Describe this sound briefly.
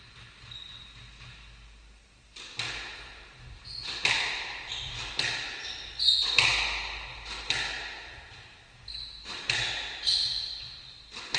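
Squash rally.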